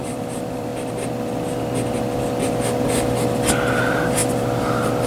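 Pen tip scratching on drawing paper in short, quick strokes while outlining the feathers of a sketch, with two sharper ticks around the middle.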